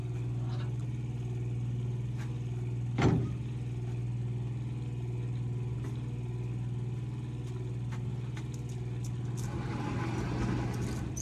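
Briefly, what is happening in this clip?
Steady low hum of shop machinery.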